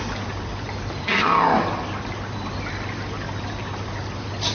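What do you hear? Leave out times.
Monkey screams.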